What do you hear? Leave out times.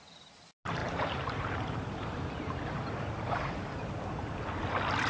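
Night nature ambience: crickets chirping in a steady high pulse.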